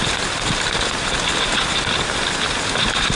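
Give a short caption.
Canyon Nerve mountain bike descending a rough dirt trail: irregular sharp clicks and rattles as it goes over bumps, over a steady hiss of tyres and wind.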